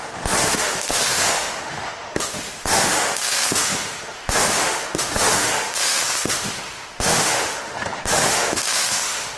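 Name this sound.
firework cake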